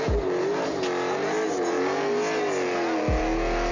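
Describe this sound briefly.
Dodge Challenger's engine held at high revs during a burnout, its pitch wavering up and down as the rear tyres spin and squeal on the asphalt. There are a few low thumps.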